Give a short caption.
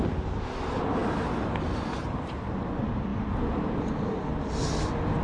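Wind rushing over the microphone with city road traffic going by.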